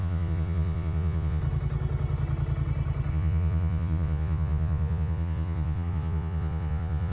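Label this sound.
ATV engine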